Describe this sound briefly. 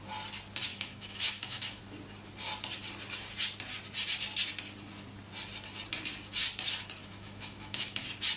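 Metal double-pointed knitting needles clicking and scraping against each other, with yarn rubbing over them, as stitches are knitted in the round.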